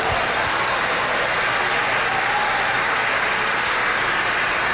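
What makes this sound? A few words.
audience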